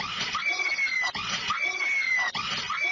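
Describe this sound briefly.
Shrill screaming in fright at a computer jumpscare.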